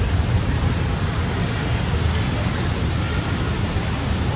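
Steady outdoor background noise with a low, fluctuating rumble.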